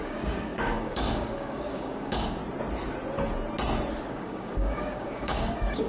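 A spoon stirring thick flour-and-egg batter in a glass bowl, knocking against the glass in sharp clicks at uneven intervals, about one a second.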